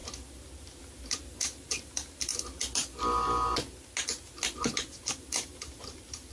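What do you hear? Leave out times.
Electric sparks snapping and crackling as the fan's two bare power wires are touched together and shorted, arcing in irregular runs of sharp clicks with a faint buzz behind some of them.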